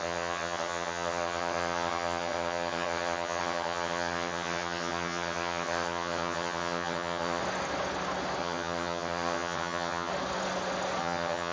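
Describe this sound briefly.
Heavy diesel engines of a tracked excavator and an AEC Mercury dump truck running steadily together while the excavator digs and loads spoil into the truck's tipper body.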